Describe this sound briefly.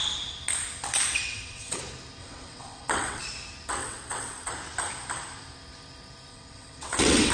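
Table tennis ball clicking off the rackets and the table in quick, even rallies.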